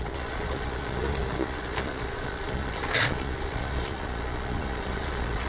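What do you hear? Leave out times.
Street traffic.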